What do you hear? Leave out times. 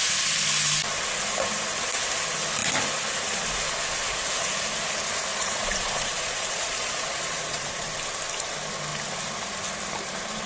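Wooden spatula scraping and tapping as it breaks up raw ground beef in a frying pan.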